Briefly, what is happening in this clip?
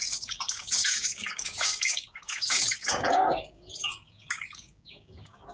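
Water splashing and dripping in a stainless-steel bowl as a baby monkey is washed with handfuls of water poured over its head.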